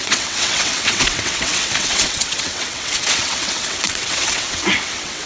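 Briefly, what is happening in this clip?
People pushing on foot through dense undergrowth: leaves and branches rustling and brushing against clothing, with frequent sharp snaps and crackles of twigs.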